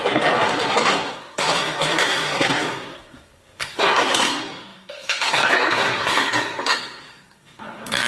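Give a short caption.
MIG welder arc welding a cap onto steel pipe: several short welds one after another.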